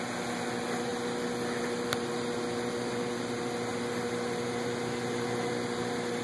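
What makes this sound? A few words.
aquarium pump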